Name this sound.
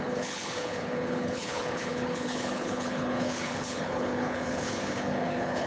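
machine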